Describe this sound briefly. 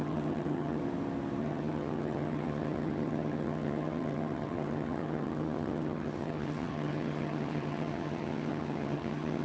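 Federal Signal RSH-10 Thunderbeam outdoor warning siren sounding its steady alert tone, several pitches held together.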